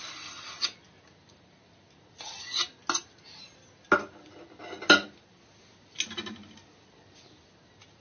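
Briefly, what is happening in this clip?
Stainless steel cup and pan clinking and scraping against each other as thick milk cream is scooped out of the cup into the pan: scattered metal scrapes and sharp clinks.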